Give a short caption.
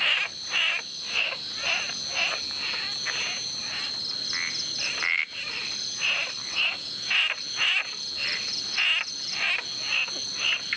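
Rainforest animal chorus.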